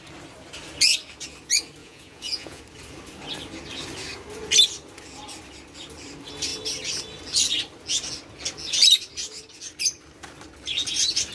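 Doves beating their wings in short, irregular bursts as they scuffle in a cage, the flurries of a fight between resident doves and a newly introduced one.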